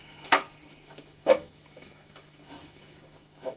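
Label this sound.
metal clip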